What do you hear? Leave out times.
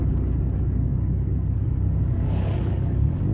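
Steady low rumble heard inside the cabin of a 2001 Saab 9-5 Aero, the car's engine and tyres running on the road during a mountain descent.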